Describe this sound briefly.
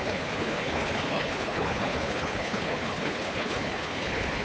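Whitewater rapids rushing steadily over and between rocks, an even wash of water noise.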